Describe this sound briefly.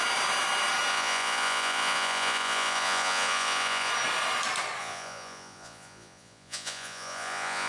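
Heat gun running.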